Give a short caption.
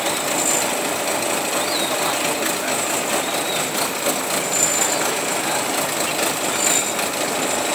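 A steady mechanical drone that holds at one level, with a few short high chirps scattered through it.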